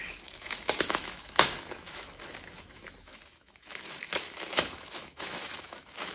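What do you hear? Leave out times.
Plastic courier mailer bags crinkling and rustling as they are handled and torn open, with irregular sharp crackles of the plastic throughout.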